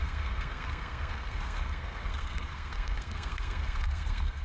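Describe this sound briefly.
Mountain bike descending fast on a rough trail: wind rumbling on the action camera's microphone over a steady hiss of tyres on gravel and rock, with occasional sharp knocks from stones and the bike.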